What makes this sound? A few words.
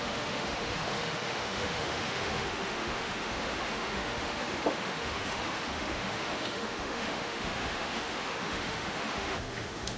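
stream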